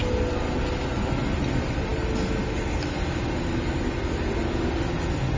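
Steady hum and noise of factory machinery, with plastic film crinkling briefly at the start.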